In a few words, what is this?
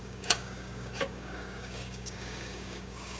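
starter motor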